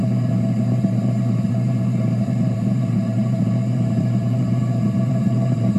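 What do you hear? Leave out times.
Air compressor running and a propane–air combustion chamber burning steadily: a loud, constant hum with an even rushing noise over it.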